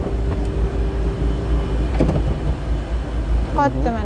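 Sliding side door of a JAC M4 van unlatched with a click and rolled open, ending in a clunk about two seconds in as it reaches its open stop. A steady hum runs underneath.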